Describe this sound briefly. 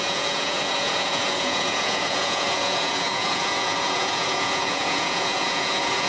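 A steady, even rushing hiss with faint steady tones in it, holding at one loud level.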